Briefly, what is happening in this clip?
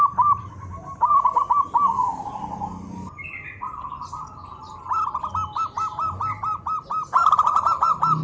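Several zebra doves (perkutut) cooing in turn.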